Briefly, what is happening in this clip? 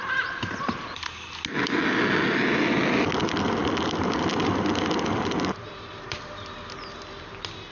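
Wood fire burning in a homemade barrel tandoor.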